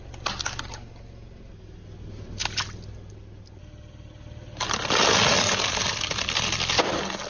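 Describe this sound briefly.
Water balloons and a paper plate crushed under a car tyre: a series of sharp pops and cracks.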